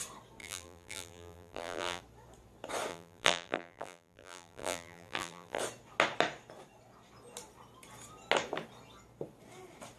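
A kitchen knife scraping and knocking on a plastic cutting board in irregular strokes, with several sharper knocks in the middle and one near the end.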